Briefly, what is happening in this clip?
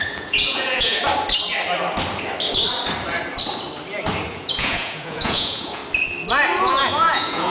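Basketballs bouncing on a hardwood gym floor, giving repeated sharp knocks that echo in the large hall, amid players' voices and calls.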